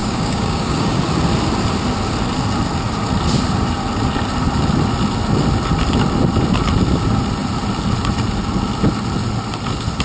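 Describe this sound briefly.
Steady low rumble of wind and road vibration picked up by a handlebar-mounted GoPro Hero 2 on a bicycle riding through city traffic, with car engines around it. There are several short rattles along the way.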